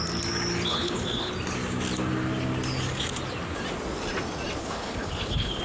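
Small birds chirping. A low steady hum runs under them until a little past halfway, and there are light crisp clicks from a knife cutting a green bell pepper.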